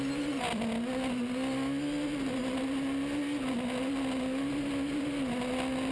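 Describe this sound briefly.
Heard from inside the cabin, the Honda engine of a four-wheel-drive Fouquet rally car is run hard at high revs, held near the top with brief steps at gear changes.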